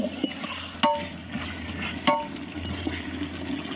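Metal ladle stirring chicken pieces in thick, wet masala in a large aluminium pot, with a wet scraping, squelching sound. Twice, about a second in and a little after two seconds, the ladle clinks against the pot and the pot rings briefly.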